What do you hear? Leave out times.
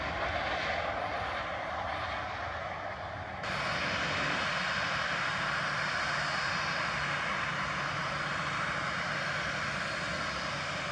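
Boeing 737-800's CFM56-7B turbofan engines on a jet rolling out on the runway after landing.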